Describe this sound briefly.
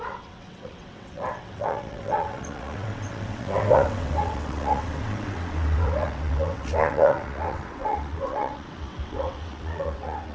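Dogs barking.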